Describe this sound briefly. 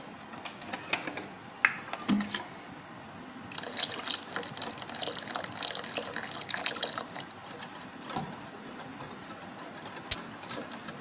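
Wire whisk beating a thin yogurt and gram-flour batter in a glass bowl as water is mixed in, with light clicks of the wires against the glass.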